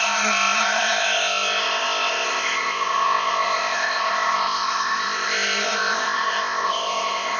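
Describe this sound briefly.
TES-1200 hexacopter's air-cooled EFI petrol engine generator running together with its six rotors, a steady engine drone with a strong pitch.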